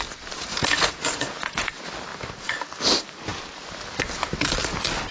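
A hiker's footsteps scrambling over rock and grit: irregular scuffs, crunches and clicks, with rustling of clothing or gear.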